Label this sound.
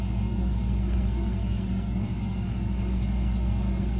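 songbird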